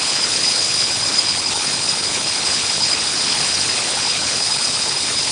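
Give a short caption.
Bosch RH540M rotary hammer running free with its brush cover off and the brushes exposed.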